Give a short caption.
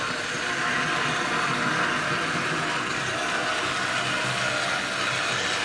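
Small electric motor and metal wheels of a 00-scale model tram running along the track.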